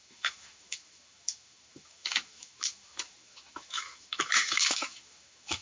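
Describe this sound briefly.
Sticky slime being scraped out of a plastic container into a plastic bowl and squished by hand: a run of small irregular clicks and crackles.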